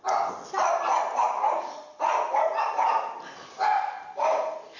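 A dog barking in four bouts of quick yaps, each bout about a second long.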